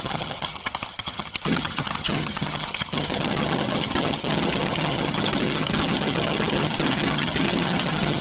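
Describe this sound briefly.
Italian ground firework barrage (batteria).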